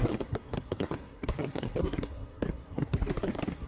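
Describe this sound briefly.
Aerial fireworks display.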